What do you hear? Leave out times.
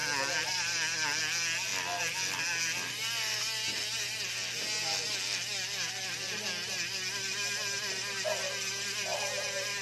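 Small handheld rotary tool spinning a felt buffing wheel against a carbon fiber cover, a steady electric motor buzz.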